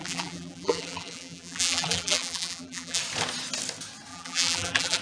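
Large sheets of paper rustling and crinkling as pages are flipped back one after another, in several separate swishes.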